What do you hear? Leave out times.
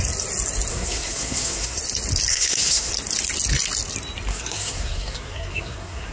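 Water sprinkling from the rose of a watering can onto soil and young seedlings.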